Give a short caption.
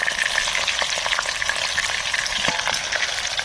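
Nigella seeds tempering in hot mustard oil in an aluminium wok alongside fried flat beans: a dense sizzle with scattered pops.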